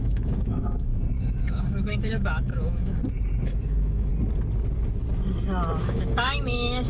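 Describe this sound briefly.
Steady low rumble of a car's engine and tyres heard from inside the cabin while driving, with voices talking briefly at times.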